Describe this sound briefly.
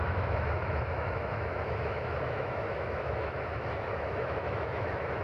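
060-DA (LDE2100) diesel-electric locomotive's Sulzer engine working under load as it hauls a freight train.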